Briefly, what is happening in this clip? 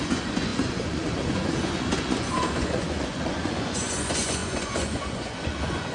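Norfolk Southern freight cars rolling past close by: a steady rumble of steel wheels on the rails.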